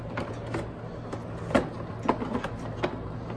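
Plastic seedling tray being slid back onto a metal grow-light shelf and pushed into place: a few knocks and scraping clicks, the loudest about halfway through. A steady low hum runs underneath.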